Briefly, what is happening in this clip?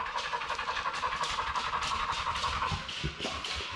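A big grey American Bully XL dog panting fast and steadily, open-mouthed with its tongue out.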